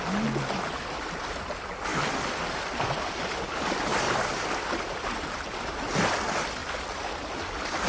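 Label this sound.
waves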